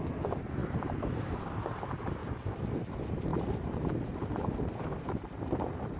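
A Cadillac's tyres rolling slowly over gravel, with an irregular crunching crackle and steady wind buffeting the microphone.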